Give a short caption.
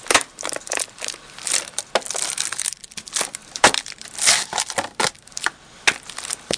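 Leather roper boots stomping on and crushing an empty onion container against concrete, with many irregular sharp crunches and crackles as it flattens.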